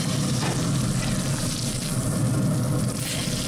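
Bone-in ribeye steak searing in a hot cast-iron skillet of butter with garlic and thyme, sizzling steadily.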